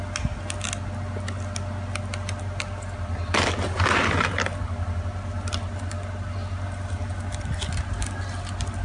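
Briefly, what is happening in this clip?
Rustling and small handling clicks as chocolate chips are sprinkled by hand over cake batter in parchment-lined baking trays.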